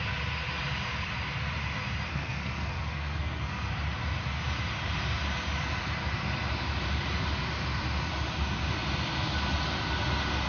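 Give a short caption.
Airbus A320 jet engines running at taxi power: a steady whine over a low rumble.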